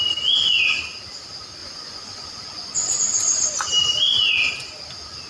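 Stripe-throated bulbul decoy bird singing two short whistled phrases that fall in pitch, one just under half a second in and a longer one from about two and a half seconds in, over a steady high insect drone. A single sharp click comes midway through the second phrase.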